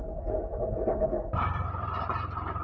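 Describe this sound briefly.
Swaraj 735 FE tractor's three-cylinder diesel engine running steadily under load while pulling a land leveler across a field.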